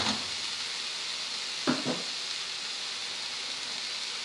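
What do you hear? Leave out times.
Chopped taioba greens sizzling in a frying pan, a steady hiss.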